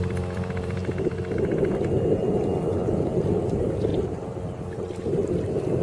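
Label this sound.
motor hum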